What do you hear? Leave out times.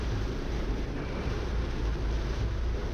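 Steady noise inside a car driving through heavy rain: rain on the windscreen and tyres on a waterlogged road over a low rumble of the car.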